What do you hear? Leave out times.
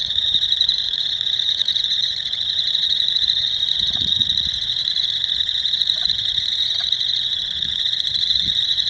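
A dense chorus of many frogs calling at once in a spring breeding pond, their overlapping trills merging into a steady high-pitched din. Irregular low rumbles sit underneath.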